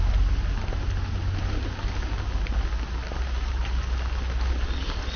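Steady rain falling on foliage and a wet path, a soft hiss with faint drop ticks over a steady low rumble. A few short high chirps come in near the end.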